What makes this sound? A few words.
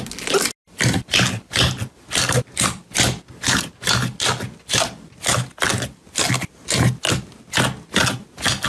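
slime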